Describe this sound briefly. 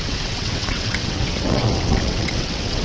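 Heavy rain pouring down with thunder rumbling during a thunderstorm.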